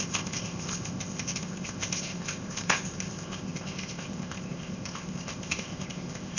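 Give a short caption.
A Pembroke Welsh corgi chewing raw chicken: scattered wet clicks and crunches.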